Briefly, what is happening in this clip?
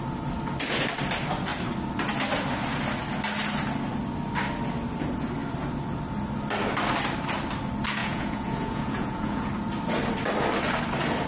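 Steady hum of a bakery's multi-deck bread oven.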